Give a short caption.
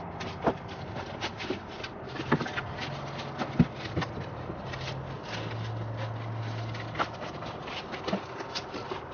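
A portable sawmill's engine runs while oak is being milled, with scattered knocks and clatter.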